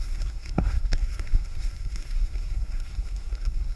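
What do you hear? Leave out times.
Snowboard sliding and carving on groomed snow.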